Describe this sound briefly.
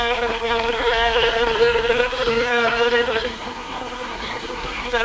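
A buzzing, insect-like drone.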